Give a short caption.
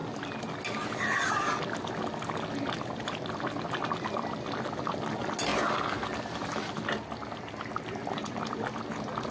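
Chicken and potato curry simmering and bubbling in a metal kadai as it is cooked down.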